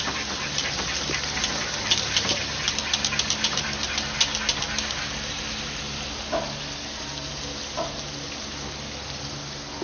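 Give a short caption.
Thick slabs of meat frying in hot oil in a pan on a gas range: a steady sizzle.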